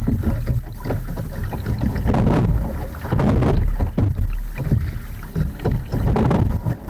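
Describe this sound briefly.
Wind buffeting a boat-mounted microphone over the sounds of an Edon TS515 single scull being rowed.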